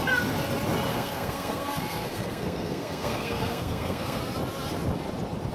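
Several large-scale radio-controlled off-road buggies' small two-stroke engines buzz around the track, their pitches rising and falling as the drivers work the throttle. Wind noise on the microphone runs under them.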